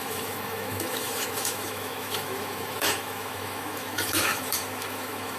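Metal ladle stirring cauliflower and minced meat in a metal pressure cooker, with a few sharp clinks of the ladle against the pot, the loudest about two and a half seconds in.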